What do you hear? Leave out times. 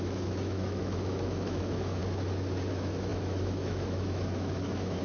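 A propeller plane's engine running at high power, heard inside the cabin through the open jump door as a loud, steady drone with a deep hum, during the takeoff run and climb-out.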